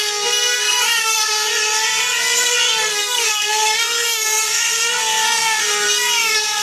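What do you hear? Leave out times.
High-pitched whine of a small two-stroke model engine on a control-line combat plane at full throttle, its pitch rising and falling in a steady wave as the plane circles on its lines.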